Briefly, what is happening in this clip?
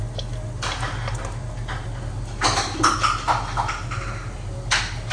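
Kitchen sounds at a gas stove.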